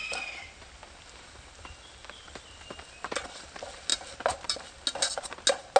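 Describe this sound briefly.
Chili being roasted in a hot pan: a utensil scrapes and taps against the pan in quick, uneven strokes.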